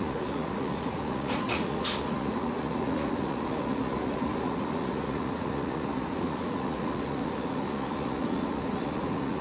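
Cabin sound of a JR East 701 series electric train: a steady rumble with a few even humming tones that neither rise nor fall. Two sharp clicks come about one and a half seconds in.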